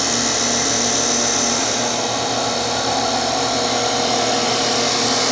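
Auto-Motion Motioncat CNC wood lathe cutting a spinning baseball bat blank: a steady, dense cutting noise with a constant whine.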